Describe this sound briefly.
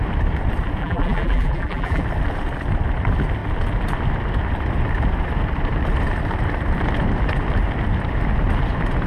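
A mountain bike rolling fast over a rocky gravel trail, heard from a chest-mounted action camera: a steady rumble of tyres on loose stones and the bike rattling with many small clatters, with wind rushing over the microphone.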